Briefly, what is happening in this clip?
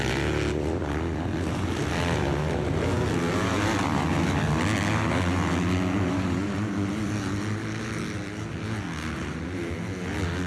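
Several motocross dirt bike engines revving hard around the track, pitch rising and falling again and again as riders open and close the throttle and shift through corners and jumps.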